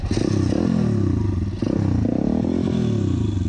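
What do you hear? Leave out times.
Dirt bike engine revving up and down under throttle while riding, its pitch rising and falling again and again.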